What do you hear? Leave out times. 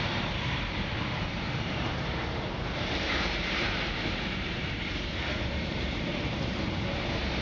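Recorded Saturn V launch noise played back over loudspeakers.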